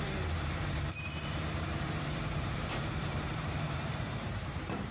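Low steady machine hum from a powered-on aluminium double head cutting saw, fading past the middle. About a second in there is a sharp click with a short metallic ring, and lighter clicks follow near three and five seconds.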